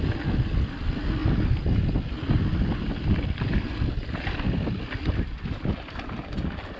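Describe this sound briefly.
Mountain bike riding down a dirt enduro trail, with wind buffeting the microphone, tyres rumbling and the bike rattling and knocking over bumps.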